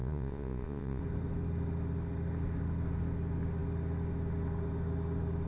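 Honda Gold Wing's flat-six engine running at a steady cruise, with road and wind noise.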